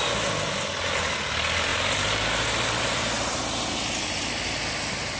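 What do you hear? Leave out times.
Rice combine harvester's engine running steadily as it works through the paddy.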